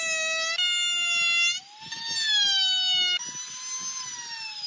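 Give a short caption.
Handheld trim router running with a high whine as its bit cuts a groove into a wooden disc, the pitch sagging under the cutting load and rising again.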